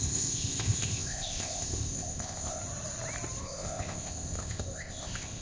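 Birds calling with short chirps and wavering notes over a steady high-pitched insect drone and a low rumble.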